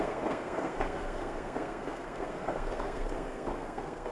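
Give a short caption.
Train hauled by a GWR 'Hall' class 4-6-0 steam locomotive running by, its wheels clattering over the rail joints.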